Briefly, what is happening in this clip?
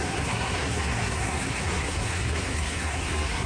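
Heavy rain pouring steadily on a city street, with a steady low rumble of engines in the traffic underneath.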